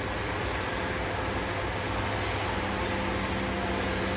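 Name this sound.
bulldozer engine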